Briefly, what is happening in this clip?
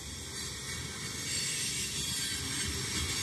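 Freight train of railroad tank cars rolling past at close range.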